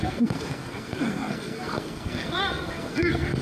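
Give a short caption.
Football kicked hard on a grass pitch.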